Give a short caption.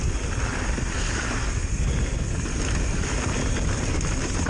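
Pivot Firebird full-suspension mountain bike riding fast down a rocky dirt trail: steady rumble of tyres on dirt and gravel and wind on the microphone, with frequent sharp knocks and rattles as the bike hits rocks and drops.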